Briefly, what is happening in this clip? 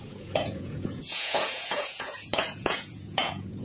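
A metal spoon scraping and tapping hot onion tempering out of a pan into sambar.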